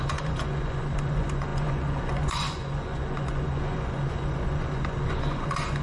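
Steel self-locking reduction clamp clicking as it is compressed and worked on a model pelvis, its locking mechanism catching. A few quick clicks at the start, one loud click about two and a half seconds in and another near the end, over a steady low hum.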